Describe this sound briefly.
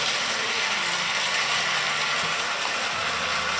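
Rivarossi HO-scale Big Boy model locomotive running on the track.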